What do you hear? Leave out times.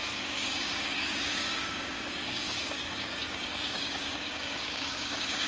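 Fuji-Bell 204B-2 helicopter's Lycoming T53 turboshaft engine starting.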